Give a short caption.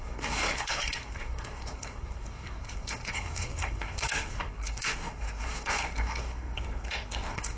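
Irregular clicks, taps and light rattles of sleeved cables and plastic power connectors being handled and unplugged inside a PC case, over a low steady hum.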